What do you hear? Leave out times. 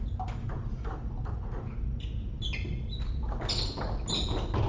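Scattered sharp clicks of celluloid-type table tennis balls striking bats and tables, with people's voices in between.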